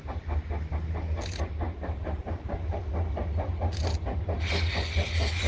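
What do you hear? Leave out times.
Steam locomotive C11 325, a tank engine, approaching and getting louder, with three bursts of steam hiss.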